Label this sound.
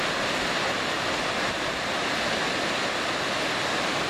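flowing water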